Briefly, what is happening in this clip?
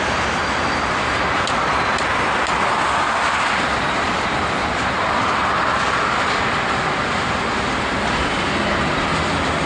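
Steady road traffic noise with vehicles passing one after another.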